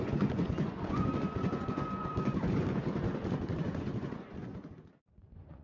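Fireworks going off in a rapid, dense barrage of cracks and bangs. A steady whistle sounds for about a second and a half starting about a second in. Near the end the barrage fades, breaks off briefly, then resumes more quietly.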